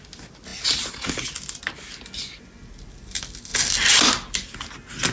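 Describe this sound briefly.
Packaging being torn and crinkled open by hand in short scratchy bursts.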